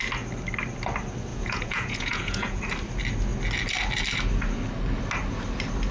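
Steel timing chains and sprocket of a Dodge Dakota 3.7 V6 clinking as they are worked by hand onto the gear: irregular light metallic clicks, with a short cluster of them about three and a half seconds in.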